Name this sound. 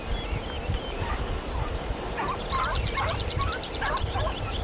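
bird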